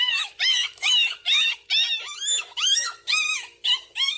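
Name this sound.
dog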